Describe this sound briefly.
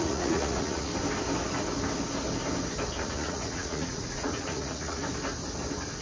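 A man urinating into a plastic jug.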